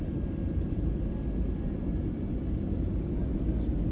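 Cabin noise of an Airbus A321neo on short final: its Pratt & Whitney geared turbofan engines and the rushing airflow give a steady low rumble through the cabin, with a faint steady whine over it.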